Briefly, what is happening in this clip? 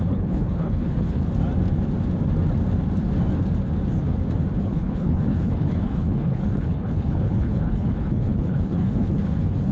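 Cabin noise of an Airbus A320 taxiing: a steady low rumble from its jet engines running at low power.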